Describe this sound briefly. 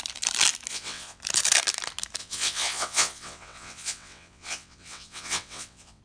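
A foil Pokémon trading-card booster pack wrapper being torn open and crinkled by hand.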